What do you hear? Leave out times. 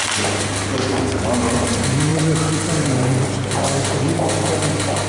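Several people talking indistinctly as they greet each other and shake hands.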